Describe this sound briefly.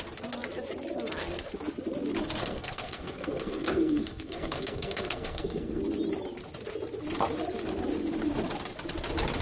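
A flock of domestic pigeons cooing continuously while they scramble for food, with several bursts of rapid wing-flapping and scuffling.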